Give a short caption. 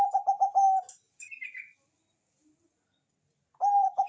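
Zebra dove (Bangkok perkutut) cooing.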